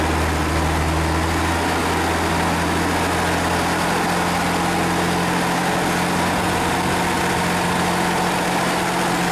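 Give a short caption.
Farm tractor's diesel engine running steadily as the tractor creeps forward at low speed.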